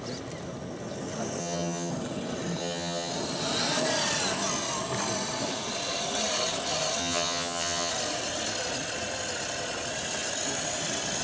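Radio-controlled model truck driving on the trial course, its drive giving a steady whine that wavers in pitch with the throttle and grows louder about three and a half seconds in.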